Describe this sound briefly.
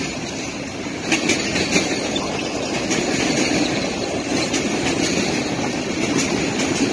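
Freight train's boxcars and tank cars rolling past: a steady rumble of steel wheels on rail with scattered sharp clicks.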